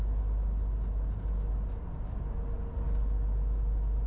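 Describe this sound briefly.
MAN TGX 18.440 truck driving at a steady pace: a constant low engine drone with tyre and road noise and a faint steady whine above it.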